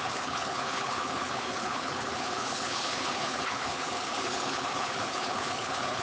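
Vegetable jeon batter sizzling in hot oil on a flat griddle as ladlefuls are spooned out and spread, a loud steady frying hiss with a faint mechanical hum beneath it. The sizzle changes abruptly near the end.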